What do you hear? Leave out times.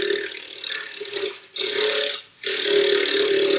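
A small handheld tool with a blue tip worked against the surface of a small box, giving irregular bursts of rattling and scraping.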